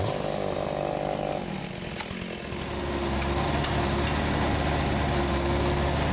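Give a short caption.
Gas chainsaw running and cutting into a large log, revving up and down repeatedly.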